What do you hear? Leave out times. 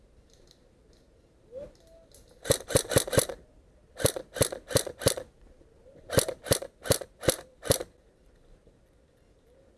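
Airsoft rifle firing single shots in four quick strings of four or five sharp clicks each.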